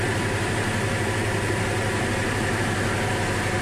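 Diamond DA40 light aircraft's piston engine and propeller droning steadily in flight, heard inside the cabin: a strong low hum with a steady hiss of airflow over it.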